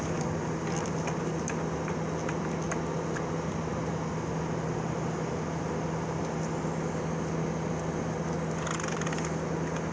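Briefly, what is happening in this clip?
A steady low hum throughout.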